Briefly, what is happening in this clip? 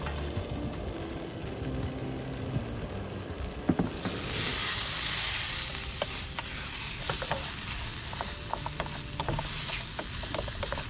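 Onions, tomatoes and garlic sizzling in a small stainless steel pan over a camping stove, stirred with a wooden spoon that clicks against the pan now and then.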